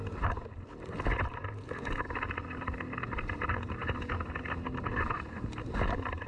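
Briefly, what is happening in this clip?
Jet ski engine running at speed, its pitch rising and falling with the throttle. Repeated thuds and splashes come from the hull hitting the waves.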